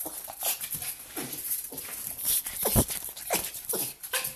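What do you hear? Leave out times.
An excited miniature pinscher gives short whines while it is petted, among many quick rustles and knocks from fur and hands brushing close to the microphone.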